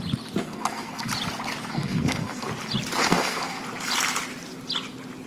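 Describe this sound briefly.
Pool water splashing and sloshing irregularly as a dog paddles and is held by a man wading in the pool, over a faint steady low hum.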